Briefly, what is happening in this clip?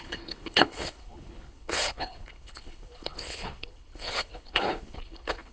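Close-miked eating of braised fish: irregular chewing and mouth smacks, with chopsticks clicking against the plate.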